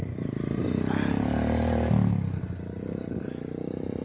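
Trail (dirt) motorcycle engine accelerating as it rides past. Its pitch climbs for about two seconds, then drops and fades as the bike moves away.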